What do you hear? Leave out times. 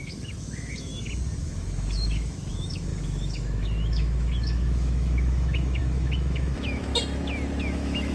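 Small birds chirping and calling, many short high notes scattered throughout, over a steady low rumble.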